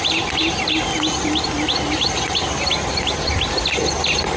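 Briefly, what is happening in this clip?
Outdoor wildlife ambience: a steady insect drone with repeated trains of rapid chirping trills.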